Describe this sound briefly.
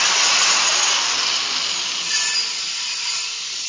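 Angle grinder with a thin cut-off disc cutting into a stainless steel tube.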